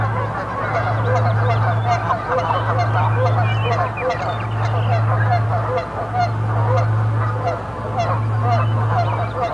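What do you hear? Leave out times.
A dense, unbroken outdoor chorus of many short honk-like calls from a flock of birds.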